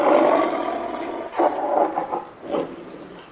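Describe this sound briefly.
A recorded tiger roar played back from a touch-activated talking picture book.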